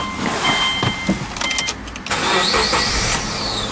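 A dashboard warning chime dings a few times among some clicks. Then the Subaru Legacy's EJ20 2.0-litre flat-four starts a little over two seconds in, its revs flaring briefly and settling back toward idle.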